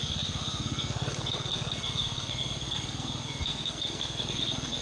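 Vehicle engine idling steadily, with a high, pulsing insect chorus over it.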